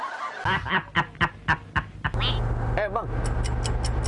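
A woman laughing in a quick run of about five short laughs, then the low steady hum of a car's cabin on the move.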